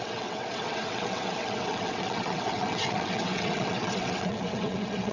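Stone wet grinder running steadily, its stone roller turning in the drum and grinding soaked urad dal into idli batter.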